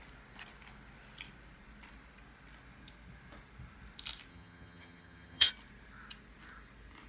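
Eating and handling noises at a table: a few scattered crunches and clicks, the sharpest about five and a half seconds in.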